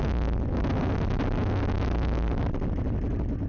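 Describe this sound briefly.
Harley-Davidson V-twin engine running at road speed, loud, under a dense rush of wind on the camera's microphone.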